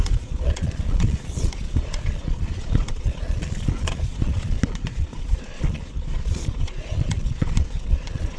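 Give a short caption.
Mountain bike being ridden over a forest trail: a steady low rumble of wind buffeting the microphone and tyres on the ground, with frequent small knocks and rattles as the bike goes over bumps.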